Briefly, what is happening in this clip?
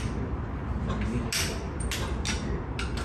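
Ratchet clicking as its handle is swung back and forth to turn the cylinder head bolts of an LY5 5.3L V8 through the 90-degree angle-torque step.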